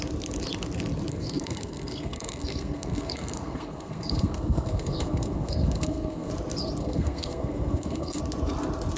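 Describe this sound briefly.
Small fire of dry twigs crackling.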